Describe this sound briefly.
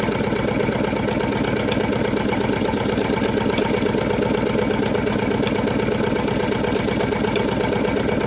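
Carette toy hot air engine running steadily, its piston, crank and flywheel linkage making a rapid, even mechanical clatter.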